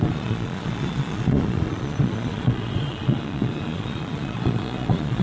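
Aerial fireworks shells bursting overhead: a quick, irregular run of bangs, the loudest about one and a half seconds in, over a continuous low rumble.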